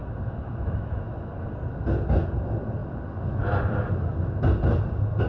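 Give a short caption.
JR East E257 series 5500 electric train pulling out at low speed, heard inside the leading car: a steady low running rumble with the wheels knocking in pairs over rail joints and points.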